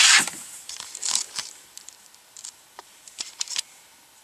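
Paper and a folder being handled: one loud rustling scrape of about half a second near the start, then a few faint rustles and taps.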